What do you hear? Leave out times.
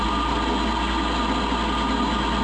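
Emco Unimat SL mini lathe, converted to CNC, running steadily as its cutting tool turns down the face of a spinning metal workpiece: an even machine noise with several held tones.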